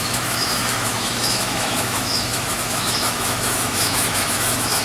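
Cotton swab rubbing over oil pastel on drawing paper to blend it, soft strokes a little more often than once a second, over a steady low hum.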